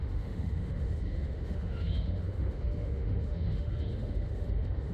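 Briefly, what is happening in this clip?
Outdoor wetland ambience.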